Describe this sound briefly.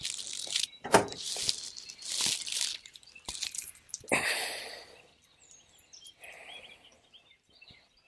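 Scattered knocks and clatters from handling while the pork shoulder is loaded into the home-built electric smoker.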